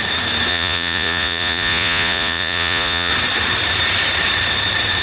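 Steady high-pitched insect drone: one unbroken held tone with a higher overtone above it, over a low steady rumble.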